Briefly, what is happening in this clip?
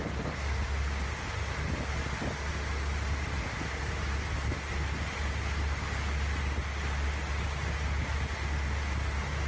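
A motorboat's engine running under way, a steady low drone over rushing wind and water.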